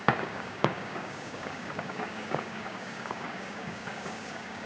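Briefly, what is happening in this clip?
Aerial fireworks shells bursting.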